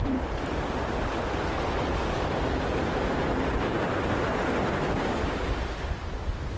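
Ocean surf breaking on a beach: a steady rush of waves that swells to a peak about three and a half to four and a half seconds in, then eases off.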